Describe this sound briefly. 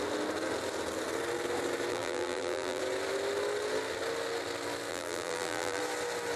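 Supercharged pulling-truck engine at full throttle under load, dragging a weight-transfer sled.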